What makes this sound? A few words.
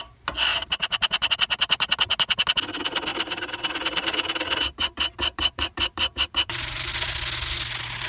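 scraper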